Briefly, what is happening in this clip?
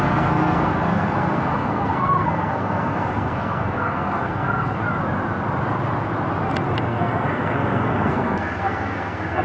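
Street traffic with indistinct voices: a steady wash of road noise.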